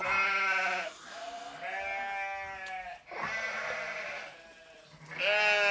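A man's drawn-out wailing cries without words, four of them about a second each, the last the loudest: a pained reaction to the burn of very spicy noodles.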